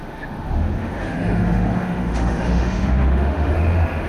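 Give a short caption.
Road traffic.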